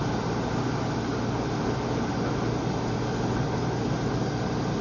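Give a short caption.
A car driving steadily on a highway, heard from inside the cabin: a constant engine hum with tyre and road noise.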